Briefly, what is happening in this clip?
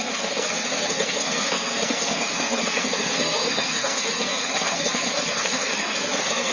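Stream water rushing steadily, an even hiss of flowing water with no breaks.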